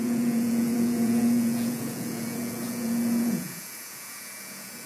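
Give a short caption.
2007 MultiCam 3000 Series CNC router running a cutting program in the air. The 5.5 HP Colombo spindle gives a steady high hiss, and the gantry's servo drives hum in a low steady tone during several moves.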